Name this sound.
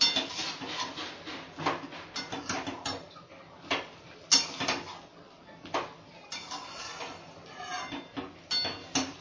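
spatula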